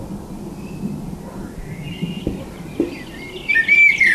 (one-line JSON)
{"title": "Mont-Saint-Guibert, Belgique - Blackbird", "date": "2016-05-26 20:40:00", "description": "In the cemetery of Mont-Saint-Guibert, a blackbird is giving a beautiful concert. Trains are omnipresent near everywhere in this small city.", "latitude": "50.64", "longitude": "4.61", "altitude": "81", "timezone": "Europe/Brussels"}